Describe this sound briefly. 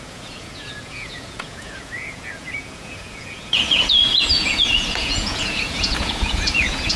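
Several wild birds singing and chirping together in many short, quick rising and falling calls.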